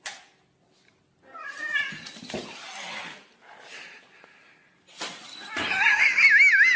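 Domestic cat yowling in a warbling, wavering pitch: a warning yowl, with a shorter call about one and a half seconds in and a longer, louder one from about four and a half seconds in.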